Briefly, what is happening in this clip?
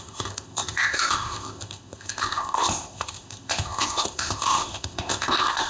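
Slime being squeezed out of plastic bottles and worked by hand in a plastic bowl: irregular sticky squelches, crackles and small pops.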